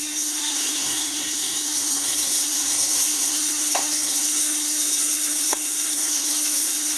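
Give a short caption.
Electric permanent-makeup pen buzzing steadily as it works an eyebrow.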